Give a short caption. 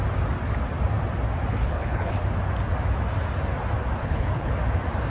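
Steady low outdoor rumble.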